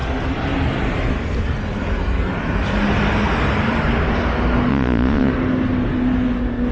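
Road traffic: a motor vehicle passing close, its rushing noise swelling to a peak past the middle, with a low hum that steps up in pitch.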